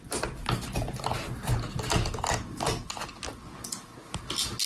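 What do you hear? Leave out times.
Small clicks, ticks and scrapes of a precision screwdriver turning laptop hinge screws and of hands handling the plastic case, tape and cables.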